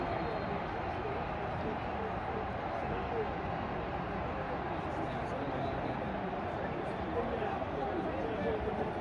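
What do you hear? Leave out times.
Stadium football crowd.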